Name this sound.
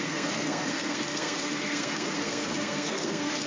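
rushing noise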